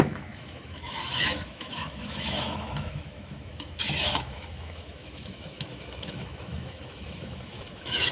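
A metal slotted skimmer scraping and stirring through biryani rice in an aluminium pot: several separate rasping strokes a second or more apart, with a sharp knock about a third of half a second in. The rice is being turned as it is readied for dum (steaming).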